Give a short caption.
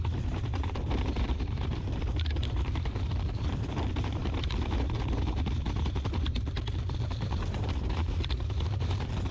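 Steady low outdoor rumble with a faint hiss, with no distinct events.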